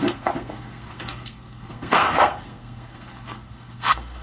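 Scattered knocks and clatter of a wooden seat base being handled and set onto a treadle grinder's metal frame, with a pair of sharper knocks about two seconds in and another near the end.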